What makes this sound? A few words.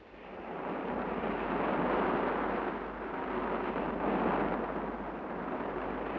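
wind and waves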